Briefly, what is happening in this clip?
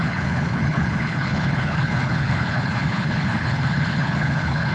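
Freight train of open gondola wagons rolling past.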